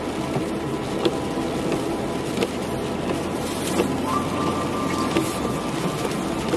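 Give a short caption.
Car driving on a wet road in light rain, heard from inside the cabin: steady engine and tyre noise with occasional small ticks.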